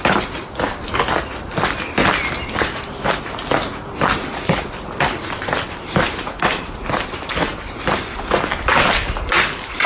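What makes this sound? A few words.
footsteps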